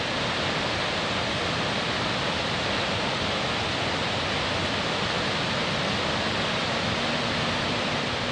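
Mountain stream cascading over boulders in small falls: a steady rush of water that eases slightly near the end.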